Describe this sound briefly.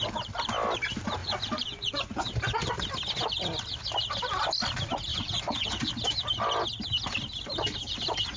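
A brood of cheonggye (green-egg) chicks peeping constantly in a high, thin chorus, with their mother hen clucking among them.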